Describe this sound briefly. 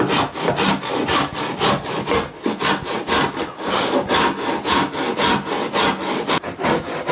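Handsaw cutting through MDF along a joint, in a steady rhythm of quick back-and-forth strokes.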